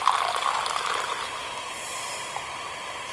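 Hot liquid poured from a stainless steel thermos flask into a cup, a faint trickle that tails off about halfway through.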